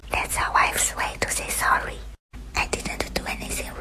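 A person whispering, the words indistinct, broken by a brief gap of silence a little past the middle.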